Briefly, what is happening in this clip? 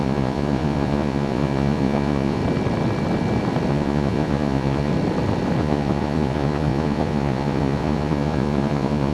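Weight-shift microlight trike in cruise flight: its engine and pusher propeller drone steadily, mixed with a constant rush of air past the wing-mounted camera.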